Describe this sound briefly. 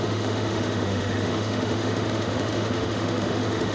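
Electric domestic sewing machine running at a steady speed, stitching a seam in fabric.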